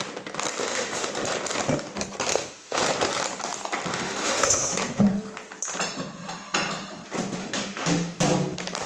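Fish fillet pieces shaken out of a plastic bag into a stainless steel bowl: the bag crinkling and the pieces tapping against the metal, with many small clicks.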